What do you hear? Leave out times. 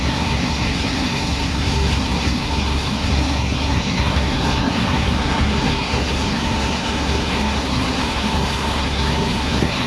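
Log bandsaw running steadily, with an even, unbroken machine hum.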